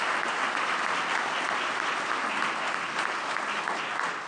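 Audience applauding, with one nearby pair of hands clapping sharply about three times a second above the crowd.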